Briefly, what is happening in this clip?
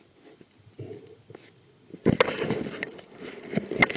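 Muffled underwater noise heard through a diving camera's housing.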